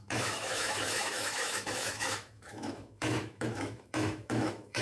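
Metal spoon scraping against the inside of a steel kadai while stirring thick badam (almond) paste. A steady scrape for about two seconds, then a quick run of short strokes, roughly three a second.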